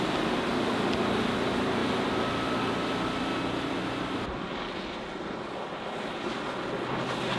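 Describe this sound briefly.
Volvo Penta KAD32 diesel sterndrive of a passing sports cruiser running at speed.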